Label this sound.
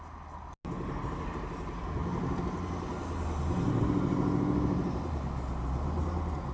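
car engine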